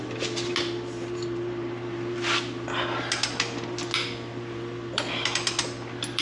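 Long-handled ratchet on a 22 mm socket clicking in short quick runs as it is swung back and forth on the crank hub bolt of a BMW S55 engine, turning the bolt out.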